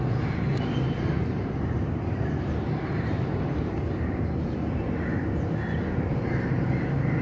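Steady outdoor city ambience: a low, even hum of distant traffic, with no sudden sounds.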